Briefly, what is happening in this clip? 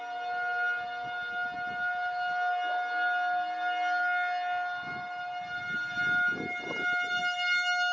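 Federal Signal 2001-130 rotating outdoor warning siren starting up.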